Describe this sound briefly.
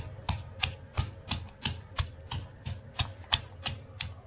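Garlic and chillies being pounded with a pestle in a mortar.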